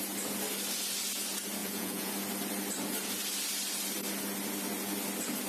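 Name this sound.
packing machine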